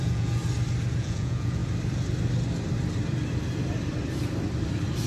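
Double-stack intermodal freight train passing: a steady rumble of steel wheels on the rails.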